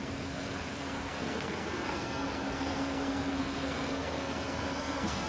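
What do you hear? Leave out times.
Automatic two-blade shaftless paper core cutting machine running as it loads and feeds a paper tube.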